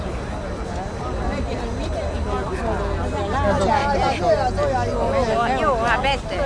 Atmosphere before Demonstration Budapest - Atmosphere before Demonstration
A guy called Ahmed was convicted for ten years because of 'terrorism'. He spoke through a megaphone during refugees crossed the former closed border to Hungary and threw three objects, but it is unclear if he hit someone. Named after the village 'Racoszi' the eleven imprisoned refugees are supported by a campaign of the group MIGSZOL. Recorded with a Tascam DR-100
Rákóczi út, Hungary